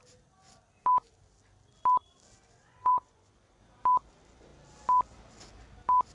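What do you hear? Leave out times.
Countdown timer beeps.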